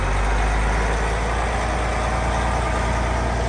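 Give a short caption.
Cabover semi with a 500 hp Detroit Series 60 diesel pulling away with its loaded trailer, the engine working under load.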